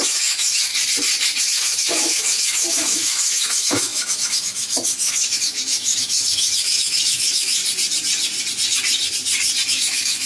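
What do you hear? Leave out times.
A hand scrubbing hard-water stains off glazed wall tiles: quick, even rubbing strokes.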